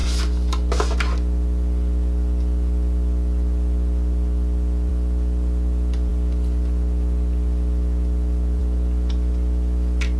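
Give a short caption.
Steady low electrical hum with a stack of evenly spaced overtones.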